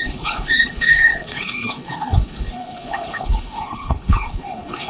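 A series of short, high animal calls in the first two seconds, followed by lower, shorter calls, with a few low thumps mixed in.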